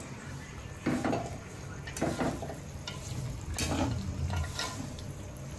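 Flat steel spatula stirring and scraping jaggery melting in ghee in an aluminium kadhai on a gas stove, a scrape every second or so over a faint sizzle.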